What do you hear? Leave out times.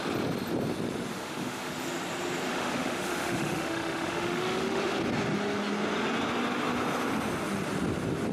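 City buses pulling away and passing in street traffic, their engine and drive notes rising and falling in pitch as they move off and change speed.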